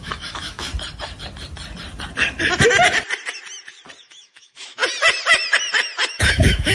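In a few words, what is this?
laughter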